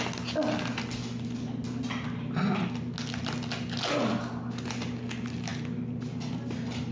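Pokémon booster pack being opened: the foil wrapper crinkling and tearing and the cards being handled, a string of light crackles and clicks with a few louder ones at the start and about four seconds in.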